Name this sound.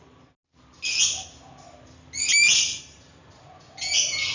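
lovebird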